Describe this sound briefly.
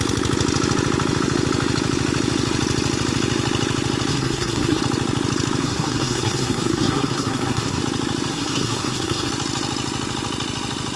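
Mini walk-behind tractor's engine running steadily with a rapid, even chug as it pulls a harrow through a flooded rice paddy.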